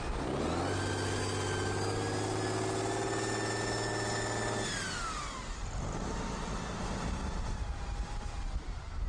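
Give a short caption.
Diesel engine of an 8x8 Tatra trial truck working hard in mud.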